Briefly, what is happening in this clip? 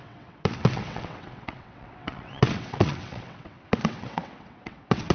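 Aerial fireworks shells bursting in an irregular series of sharp bangs, often two or three in quick succession, each trailing off in an echo.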